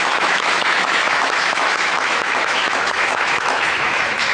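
Audience applauding: many hands clapping densely, dying away near the end.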